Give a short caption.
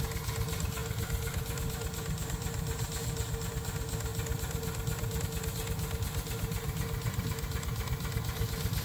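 Small old marine steam engine running steadily, its strokes giving a rapid, even beat.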